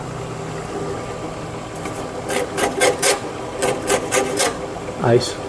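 About eight quick scraping strokes in two short runs, rubbing at the frost on a GE Monitor Top refrigerator's evaporator, over the steady hum of its running compressor.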